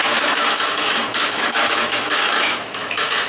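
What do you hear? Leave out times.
Hard plastic toy parts clicking and tapping as the Koragg figure is pegged onto the Catastros horse: a light, irregular run of small clicks that thins out.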